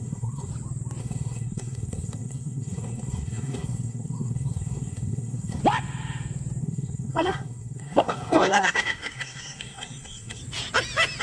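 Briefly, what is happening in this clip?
Small boat engine running steadily.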